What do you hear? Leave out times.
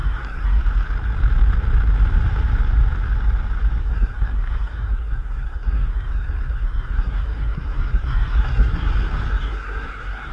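Wind rushing over the camera microphone of a paraglider in flight.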